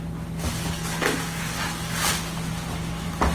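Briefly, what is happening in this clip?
A few light knocks and taps over a steady low hum.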